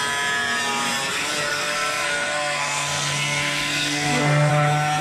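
Angle grinder cutting through the sheet-metal hood of a car, a steady high-speed whine with grinding noise. It grows a little louder shortly before it stops near the end.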